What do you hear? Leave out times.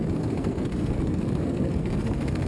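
Steady, heavy wind noise buffeting the camera microphone during a tandem parachute descent under an open canopy, while the canopy is spiralled.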